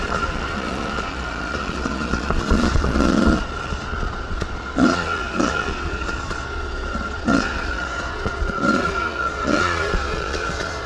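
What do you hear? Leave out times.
Two-stroke dirt bike engine under way on a trail, its revs rising and falling with the throttle.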